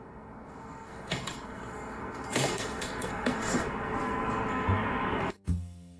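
Clicks and knocks of a metal-edged carry case being handled on a tabletop, the loudest about two and a half seconds in. Under them a steady multi-pitched drone swells slowly louder, then cuts off abruptly near the end with a deep thump.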